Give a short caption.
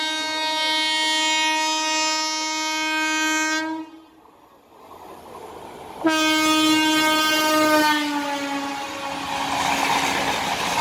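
WAP-7 electric locomotive's air horn sounding a long blast.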